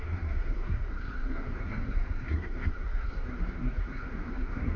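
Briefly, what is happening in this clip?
Continuous rumble and scrape of a ride sliding over snow down a bumpy run, with wind buffeting the microphone. A few sharper knocks from bumps stand out.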